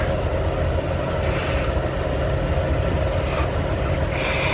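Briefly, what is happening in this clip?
Steady low rumble of a car with its engine running, heard from inside the cabin.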